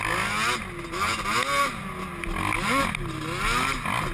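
Quad (ATV) engine under way, revving up and down over and over as the throttle is worked while riding.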